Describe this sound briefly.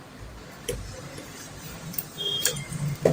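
A handful of light, irregular clicks and taps from plastic LED bulb parts being handled on a workbench.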